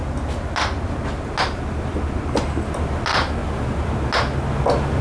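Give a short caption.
Cox Medallion .049 model glow engine being flipped by hand at the propeller to start it: a sharp snap with each flick, about seven at uneven intervals, with the engine not yet firing.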